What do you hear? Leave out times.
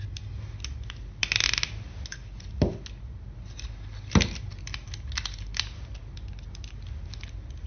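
A small screwdriver driving screws through plastic robot-arm parts while the pieces are handled: about a dozen brief scratchy scrapes at irregular gaps.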